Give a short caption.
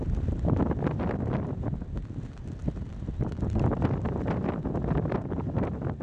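Strong wind buffeting the microphone in gusts.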